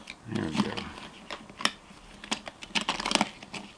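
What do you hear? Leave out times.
Small items clicking and tapping against a small metal tin as they are packed into it, with light crinkling. A quick, irregular run of taps.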